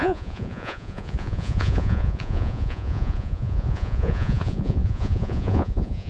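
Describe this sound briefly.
Wind buffeting a skier's camera microphone during a descent.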